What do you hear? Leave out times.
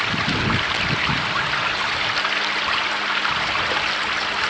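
A river rushing over rocks: a steady wash of running water, with scattered faint clicks.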